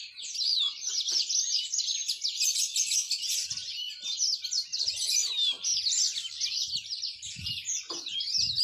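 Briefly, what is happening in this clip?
Yellow-fronted canary (mozambik) singing without a break: a fast, jumbled warble of high chirps and trills.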